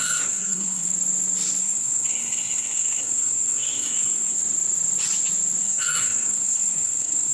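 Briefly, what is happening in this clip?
Steady, high-pitched insect drone.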